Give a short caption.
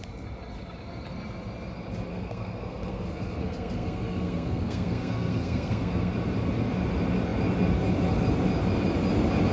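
NSW 82 class diesel-electric locomotives running past as a light-engine consist, their engine drone building to its loudest as they pass and easing off as they move away.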